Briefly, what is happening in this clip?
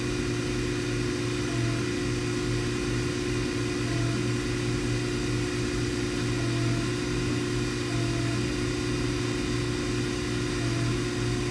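Index GB65 CNC lathe running a machining cycle: a steady mechanical hum with coolant spraying.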